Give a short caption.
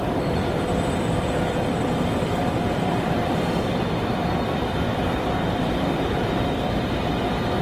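Steady industrial machinery noise from a running automated CNC turning cell and the factory floor around it.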